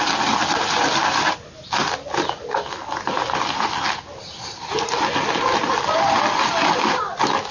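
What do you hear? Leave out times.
Shaving brush whipped round a bowl of shaving-soap lather: a faint, wet, crackling hiss from the knot working the foam, broken by a few short pauses.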